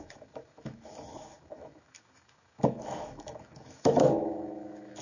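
Cardstock being handled on a desk: a tool rubbing and pressing over a paper piece, and the sheet scraping as it is moved. About four seconds in comes a sharp knock, the loudest sound, with a ringing tone that dies away over a second or so.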